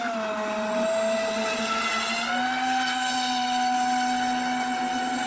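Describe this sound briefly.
Homemade RC air boat's electric motor and caged air propeller running with a steady high-pitched whine.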